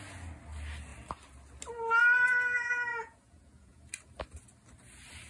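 Hungry tabby cat giving one long, level-pitched meow of about a second and a half, near the middle, asking for food.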